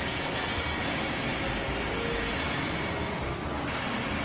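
Loud, steady industrial machine noise: a dense, even rumble and hiss with faint humming tones in it and no separate knocks.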